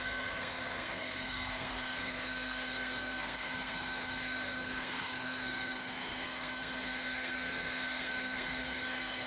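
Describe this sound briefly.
Hand-held hot-air plastic welding gun running steadily as it welds a rod into a vinyl flooring seam: its blower hiss with a steady high whine.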